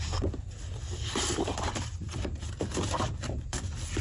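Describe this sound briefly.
Sheets of patterned scrapbook paper being handled and slid against one another, a string of irregular rustles and scrapes.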